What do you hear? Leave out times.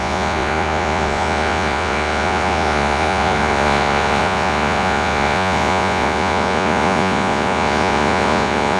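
SAME Titan 190 tractor's diesel engine running.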